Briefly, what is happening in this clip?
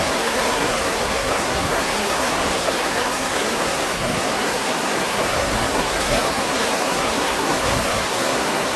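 Steady rush of a fast river running over rocky rapids.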